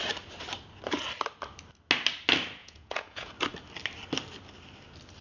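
Cardboard packaging being handled: a small cardboard accessory box opened and its contents taken out, with irregular rustling, crinkling and light knocks.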